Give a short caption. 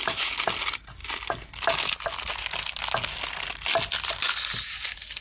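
Crinkling and tearing of a small plastic spice sachet as it is handled and opened.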